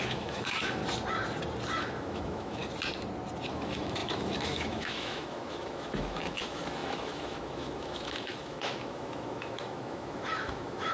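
Hands handling paper and a hardcover sketchbook: paper rustling and pressing, the cloth-covered book set down and opened, with scattered short rustles and a few sharp taps over a steady background hiss.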